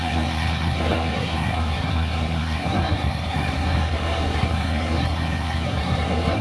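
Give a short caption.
Diesel engine of a hydraulic excavator running at a steady speed, a low even hum with no revving.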